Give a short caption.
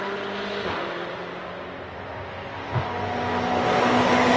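Aston Martin Vantage GTE race car's 4.0-litre twin-turbo V8 accelerating hard.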